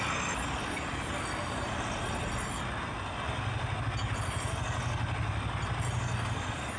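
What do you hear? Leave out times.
Steel knife blade ground against a pedal-driven grinding stone: a steady gritty hiss.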